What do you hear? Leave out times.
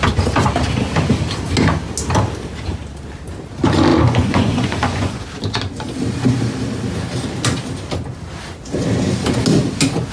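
Loaded wire racks of a Miele dishwasher being moved on their rails: scattered clicks, rattles and knocks of metal racks and dishes.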